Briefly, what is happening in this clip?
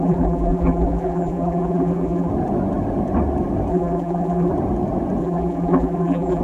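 Tram running along street track, heard from inside the driver's cab: a steady low rumble of wheels on rail and running gear.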